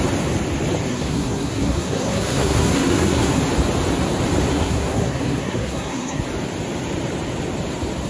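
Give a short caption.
Gentle Mediterranean surf washing in over shoreline rocks.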